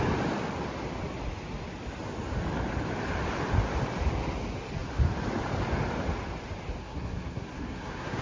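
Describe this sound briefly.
Small waves breaking and washing up a sandy beach.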